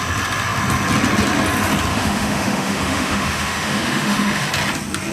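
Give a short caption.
HO scale model streetcars running on DCC-controlled track: a steady motor hum, with a few light clicks of the wheels over the track.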